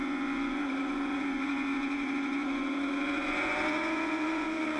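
Motorcycle engine pulling hard at high revs, heard from a camera mounted on the bike, holding a steady pitch through a corner and then climbing gently as the throttle comes on.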